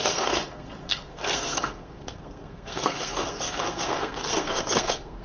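A person slurping stir-fried spicy noodles off a metal tray: two short slurps in the first two seconds, then a longer run of slurping from about three to five seconds in.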